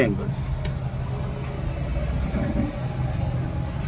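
A short falling vocal sound right at the start, then a steady low hum of a running motor, with faint voices behind it.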